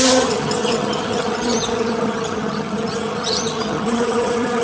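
A bee buzzing in a steady, even hum. A short hissing whoosh at the very start is the loudest sound.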